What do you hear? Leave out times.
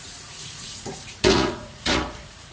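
Water sounds from a pot of crab soup boiling on a gas burner.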